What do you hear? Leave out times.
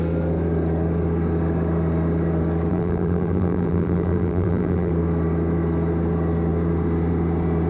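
John Deere 1025R compact tractor's three-cylinder diesel engine running steadily at a constant speed while the tractor drives.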